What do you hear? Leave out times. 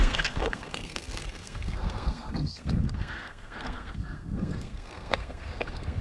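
Downhill mountain bike ridden fast over a dry, rocky dirt trail: wind rushing over the bike-mounted camera's microphone, with the tyres and bike rattling and knocking over rocks and bumps.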